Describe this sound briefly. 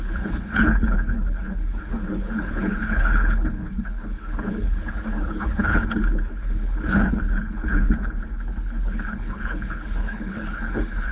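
Water rushing and splashing along the hull of a Vaucluse Junior sailing dinghy under way in gusty wind, with a steady deep rumble of wind on the microphone.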